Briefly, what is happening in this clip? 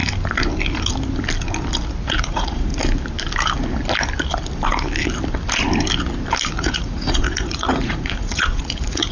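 Close-miked chewing of Hubba Bubba Max Original bubble gum: a steady run of sharp clicks and snaps.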